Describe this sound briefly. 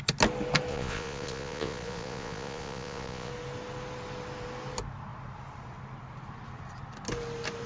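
2014 BMW 435i's electric sunroof motor running as the glass panel moves.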